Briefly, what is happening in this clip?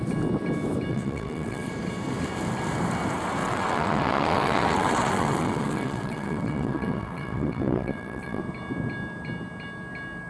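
A grade-crossing bell rings in evenly spaced strokes over the low rumble of an approaching freight train.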